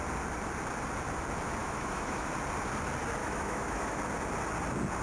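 Steady noise of queued city-centre traffic: car and bus engines running and tyres rolling slowly past at close range. A brief low thump comes near the end.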